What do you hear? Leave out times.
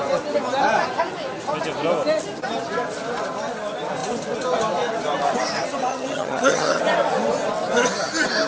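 Several people talking at once, a steady babble of overlapping voices with no single speaker standing out.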